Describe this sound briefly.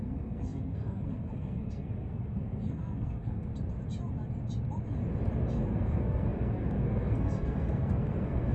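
Cabin noise of an N700 Shinkansen running at speed: a steady low rumble with faint ticks and rattles.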